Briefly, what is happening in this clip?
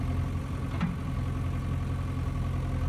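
Steady low engine drone, like an idling engine.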